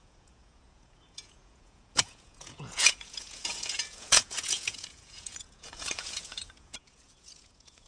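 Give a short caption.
Old glass bottles and broken glass clinking and scraping against each other as they are picked through, in irregular bursts of sharp clinks.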